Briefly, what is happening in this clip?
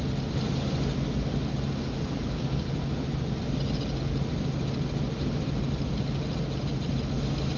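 Helicopter in cruising flight, heard from inside the cabin: a steady, unchanging drone of engine and rotor with a strong low hum under a constant rush of noise.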